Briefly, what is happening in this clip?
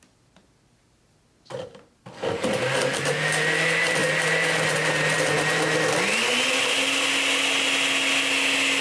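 A few knocks and clicks.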